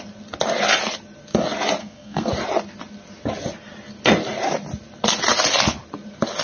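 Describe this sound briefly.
Metal spoon stirring thick cake batter in a plastic bowl, folding in baking soda.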